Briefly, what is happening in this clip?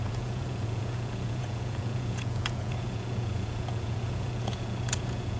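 Scattered light clicks and ticks, a dozen or so at uneven intervals, of a lock pick working the pins of a Medeco Biaxial lock cylinder, over a steady low hum.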